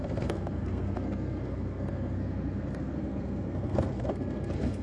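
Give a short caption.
Detroit Diesel Series 60 diesel engine of a 2002 MCI D4000 coach running at a steady pitch, heard from on board the bus, with a few brief clicks or rattles now and then.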